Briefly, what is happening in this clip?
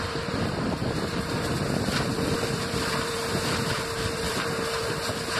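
Massey Ferguson 205 sugarcane harvester running as it cuts standing cane.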